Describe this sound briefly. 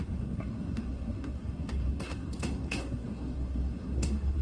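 Steady low room hum with many faint, irregular small clicks and ticks scattered through it, a few a little louder.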